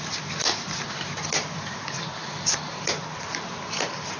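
Yu-Gi-Oh trading cards being set down one at a time on a playmat, a sharp snap or tap with each card, about seven at uneven intervals.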